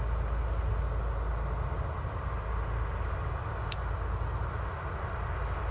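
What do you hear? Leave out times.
Steady low drone of a tugboat's diesel engines towing a loaded container barge.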